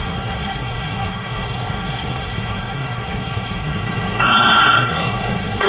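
Steady road and engine noise from a moving car. About four and a half seconds in there is a short high tone, and about a second later a loud car horn blast lasting just over a second as a pedestrian crosses in front.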